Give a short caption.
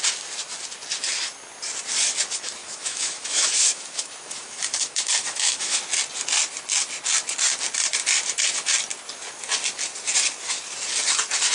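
A sharp knife cutting and paring blocks of foam packaging: quick, irregular scraping strokes of the blade through the foam, in clusters separated by short pauses.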